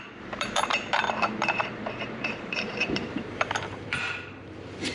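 Small metal parts and tools clinking and clicking against each other on a workbench: a string of sharp, short metallic clinks with a little ringing, a few at a time, and one sharper clink a little after four seconds in.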